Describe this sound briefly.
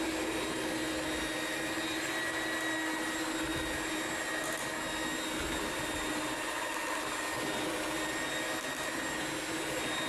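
Electric hand mixer running with its beaters in a bowl, a steady motor whine.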